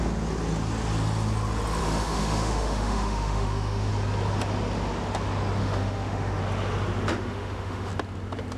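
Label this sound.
engine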